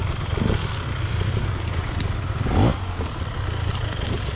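Stark Varg electric dirt bike being ridden over rough frozen ground: a steady low rumble of tyres and wind, with scattered clatter from the chassis, and a quick rising whine about two and a half seconds in.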